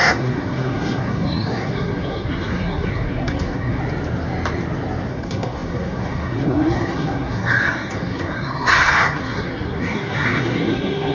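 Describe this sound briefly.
Crows cawing.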